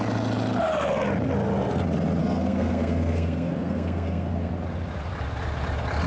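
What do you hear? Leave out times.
Scania 144 truck's V8 diesel engine running and revving, its pitch climbing and dropping several times as it pulls away and changes gear.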